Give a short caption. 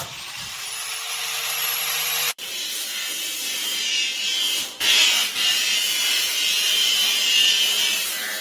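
Electric arc welding on an aluminium boat hull.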